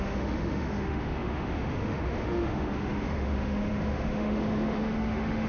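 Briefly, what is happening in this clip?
Turbocharged 2.0-litre 16-valve four-cylinder engine of a VW Golf Mk2, heard from on board under hard acceleration on track.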